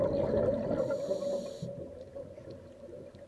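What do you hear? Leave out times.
Scuba diver breathing through a regulator underwater.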